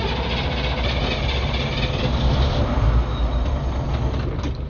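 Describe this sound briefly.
Starter motor cranking a Humvee H1's diesel V8, which turns over but does not catch: a no-start.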